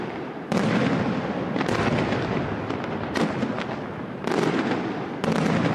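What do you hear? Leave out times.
Aerial firework shells bursting in quick succession.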